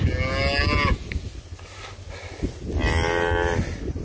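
Cattle mooing: two calls of about a second each, one at the start and another about three seconds in.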